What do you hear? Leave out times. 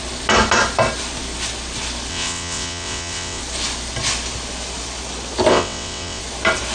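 Rice cakes stir-frying in a frying pan: a wooden spatula scrapes and knocks against the pan over a faint sizzle. The knocks come irregularly.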